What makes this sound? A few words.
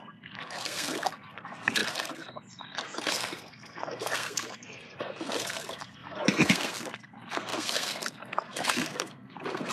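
wading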